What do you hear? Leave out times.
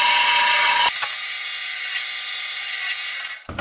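Old half-horsepower floor drill press running and drilling holes through a wooden jig.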